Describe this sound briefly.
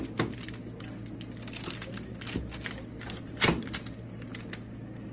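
Pizza cutter wheel rolling through baked puff pastry on parchment paper, making a run of crisp crackles and crunches as the flaky crust breaks.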